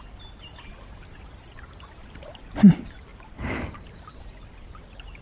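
Background ambience of a stream trickling, with faint high bird chirps. About three seconds in a woman's voice gives a short hummed "hm", followed by a breathy exhale.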